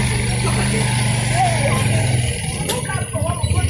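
Motorcycle engine running steadily at a distance, a low hum that fades about two and a half seconds in.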